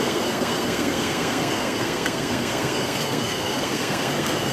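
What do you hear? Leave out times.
Steady rush of water flowing over rocks.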